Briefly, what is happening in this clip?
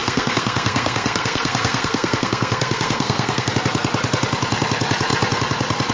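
Single-cylinder engine of a vintage Gravely walk-behind tractor running steadily under way, giving a rapid, even chatter of exhaust beats.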